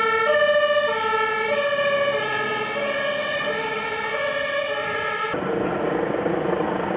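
German fire engine's two-tone siren sounding, a high and a low note alternating about every half second. It cuts off suddenly about five and a half seconds in, leaving a steady rushing noise.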